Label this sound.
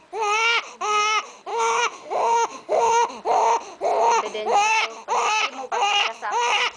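baby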